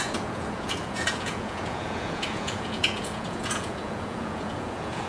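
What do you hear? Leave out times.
A few small metal clicks and taps, scattered and irregular, as washers and a bolt are worked into the holes of a Weber Jumbo Joe kettle grill's enamelled steel lid, over low steady background noise.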